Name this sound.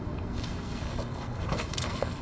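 fish splashing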